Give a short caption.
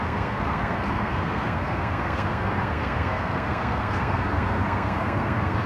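Steady rumble of outdoor traffic noise.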